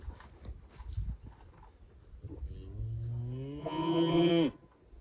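A cow moos once, a long call starting about two and a half seconds in that rises in pitch and grows louder before it cuts off abruptly.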